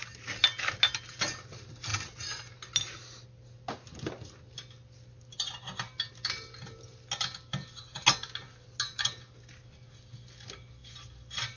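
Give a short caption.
Light metal clinks and rubbing as the nickel-plated tubes of a swing arm lamp are handled and the old cord is pulled out through them, in scattered, irregular small knocks.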